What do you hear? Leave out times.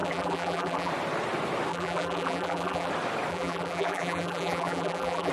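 Shallow, fast-flowing river running steadily over rocks, with a few short splashes from hands moving in the water.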